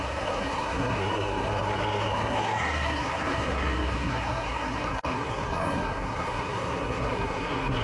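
Vintage Ski-Doo snowmobile's two-stroke engine running as the sled rides through deep snow, its pitch rising and falling with the throttle. The sound cuts out for an instant about halfway through.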